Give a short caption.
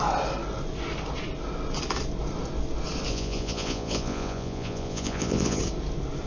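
A knife blade cutting along the back of a large pike, scraping through the scaly skin and flesh in short, irregular scratchy strokes.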